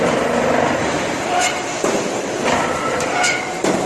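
Cable tray roll forming line running, with steel strip feeding off the coil and through the machine's rollers: a steady machine noise with a sharp metallic knock about two seconds in and another near the end.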